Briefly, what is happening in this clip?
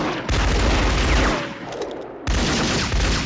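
Long bursts of automatic gunfire in a film shootout, broken by brief pauses, with bullets striking a car.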